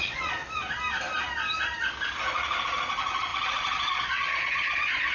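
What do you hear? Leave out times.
Roller canaries singing.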